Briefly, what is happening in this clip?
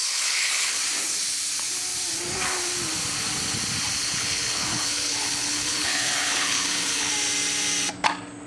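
Residual compressed air hissing loudly out of a Harbor Freight 3-gallon pancake compressor tank through its overpressure relief valve, which was popped by accident.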